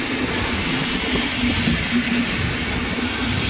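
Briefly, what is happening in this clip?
Intercity train running past: a steady rumble and rattle of coaches on the rails.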